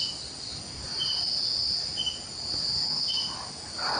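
Insects chirping: a high steady trill that swells and fades in slow waves, with a short, lower chirp about once a second.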